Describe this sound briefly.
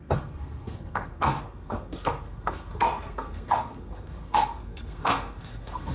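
Horse's hooves striking a concrete floor at a walk.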